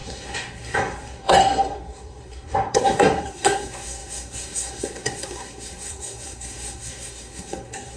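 Aluminium kitchen pot being handled and wiped with a cloth dish towel. A sharp metallic clank comes about one and a half seconds in, then several quicker knocks and clatters a second later, then fainter rubbing and scraping of cloth on the metal.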